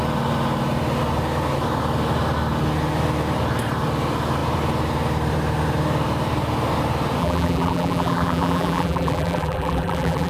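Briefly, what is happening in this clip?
Cessna 180's six-cylinder Continental O-470 engine and propeller running at a steady, unchanging pitch in flight, heard loud inside the cabin.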